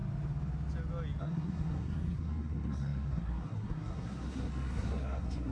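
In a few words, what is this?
van engine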